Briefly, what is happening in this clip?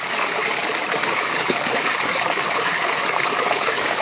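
Small natural waterfall, water cascading and splashing in an even, steady rush.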